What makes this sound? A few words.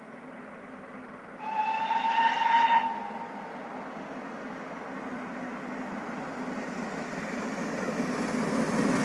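steam train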